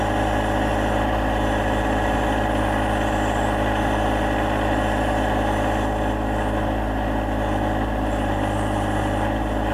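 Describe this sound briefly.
John Deere 1025R compact tractor's three-cylinder diesel engine running steadily while it powers the backhoe digging in hard, dry ground.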